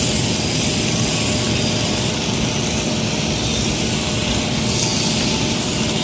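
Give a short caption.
Argo Parahyangan passenger coaches rolling steadily past: a continuous rumble and hiss of steel wheels on the rails.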